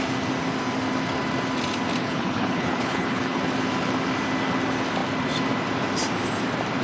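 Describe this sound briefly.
Steady open-air background noise with a constant low hum and a few faint clicks.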